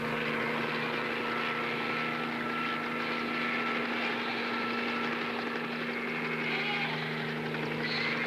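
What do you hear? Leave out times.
A light helicopter's engine and rotor running steadily.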